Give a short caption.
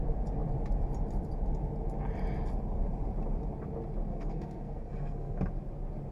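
Ford Aero Willys's six-cylinder engine running under way with tyre and road noise, heard from inside the cabin as a steady low rumble.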